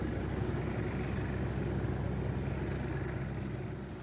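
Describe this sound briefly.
Airbus A330's jet engines running at idle as it taxis.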